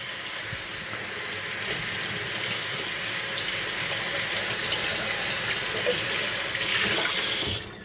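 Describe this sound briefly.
Kitchen tap running hot water into the sink to wash utensils. The water noise is steady and grows a little louder.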